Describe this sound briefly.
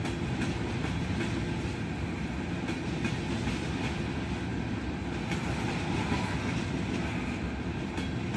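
Covered hopper cars of a grain train rolling past: a steady rumble of steel wheels on rail with a light clickety-clack of wheels over the joints.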